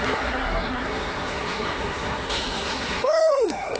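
Steady noisy ice-rink ambience, then about three seconds in one loud, high-pitched shout close by that rises and falls: a spectator cheering a goal in a youth ice hockey game.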